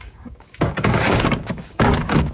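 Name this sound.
knocking objects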